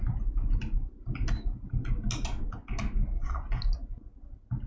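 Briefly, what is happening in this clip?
Typing on a computer keyboard.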